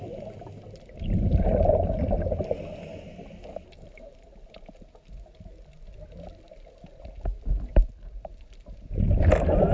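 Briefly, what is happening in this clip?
Underwater scooter's motor whining steadily.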